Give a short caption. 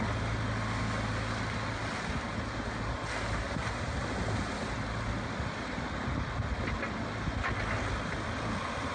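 Wacker Neuson ET90 mini excavator's diesel engine running steadily as it digs in a stony stream bed.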